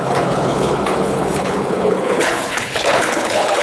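Skateboard wheels rolling on concrete, with a few sharp clacks of the board about half a second in and again near the end.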